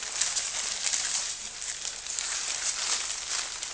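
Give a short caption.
Soft rustling and light crinkling with scattered small clicks as puppies move about on quilted puppy pads, over a steady high hiss.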